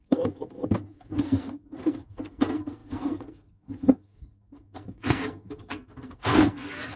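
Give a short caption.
Cordless drill-driver running in repeated short bursts as it backs screws out of a Panasonic mini hi-fi system's cabinet, mixed with clicks, scrapes and rattles of screws and casing being handled.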